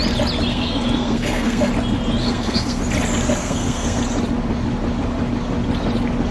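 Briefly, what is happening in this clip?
Water running steadily from a small hose onto wet cement, a continuous splashing hiss.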